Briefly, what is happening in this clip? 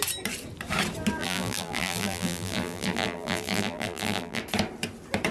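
Two metal spatulas chopping and scraping ice cream mix on the frozen metal plate of a rolled ice cream machine. They make rapid, irregular clicks and scrapes as the mix is worked while it freezes on the plate.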